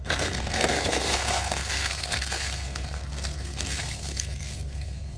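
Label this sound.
seaweed sheet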